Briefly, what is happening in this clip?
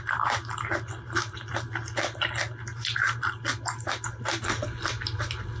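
Close-miked eating sounds.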